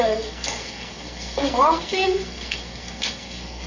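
A child's voice trailing off at the start and a short rising vocal sound about two seconds in, with a few faint light clicks in between as plastic Beyblade parts are handled and fitted together.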